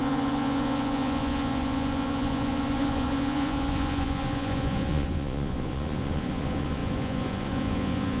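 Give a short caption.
Hubsan H501S quadcopter's brushless motors and propellers in flight, heard from the camera mounted on the drone: a steady hum of several tones over propeller and wind noise.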